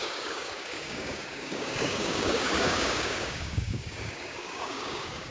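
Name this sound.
waves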